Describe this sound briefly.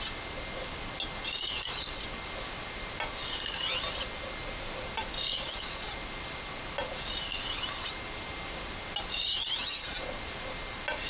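Wusthof chef's knife blade stroked back and forth across a fine 5000-grit Bob Kramer by Zwilling whetstone at the finishing stage of sharpening.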